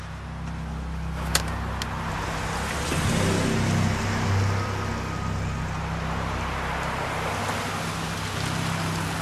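Car driving on a road: a steady engine hum under tyre and road noise, swelling louder around three and a half seconds in. Two short clicks come about one and a half seconds in.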